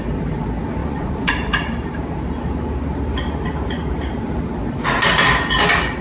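Light clinks of a frying pan and chopsticks against a ceramic plate as an omelette is turned out onto it, with a louder run of clinks and knocks near the end. A steady low background hum runs underneath.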